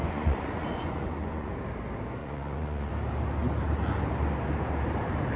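Street traffic on a busy multi-lane road, heard through an open window: a steady rush of passing cars, with a deeper low rumble from about two and a half seconds in that lasts a couple of seconds. A short thump sounds just under half a second in.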